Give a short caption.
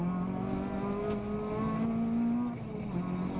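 Peugeot 206 rally car's engine heard from inside the cabin, running hard at stage pace.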